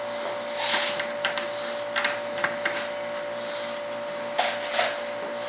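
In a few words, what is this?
fiberglass mold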